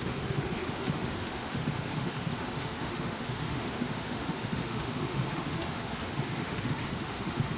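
Water dripping and pattering onto wet rock and leaves, a steady patter with scattered small drip clicks, over a thin steady high-pitched tone.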